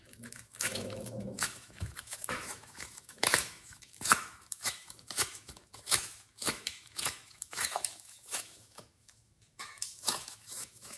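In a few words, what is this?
slime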